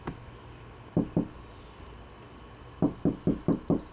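Knocking on the door of a small white caravan pod. There is a light knock, then two quick knocks, and near the end a fast, even run of about five knocks a second.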